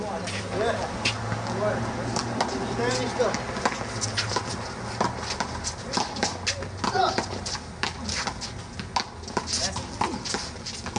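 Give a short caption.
A small rubber handball being hit by hand and smacking off the wall during a rally, with many sharp, irregular smacks. Voices can be heard in the background.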